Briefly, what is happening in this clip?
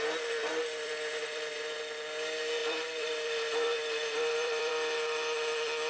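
Hand hacksaw cutting through aluminum angle stock clamped in a bench vise, with a steady pitched hum running under the strokes.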